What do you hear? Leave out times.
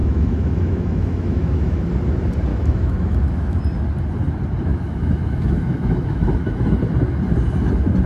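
Diesel-hauled commuter train rolling past on the rails.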